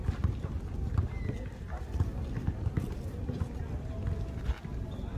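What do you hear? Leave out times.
Basketball bouncing on an asphalt court and players' sneakers running, heard as sharp, irregularly spaced thuds.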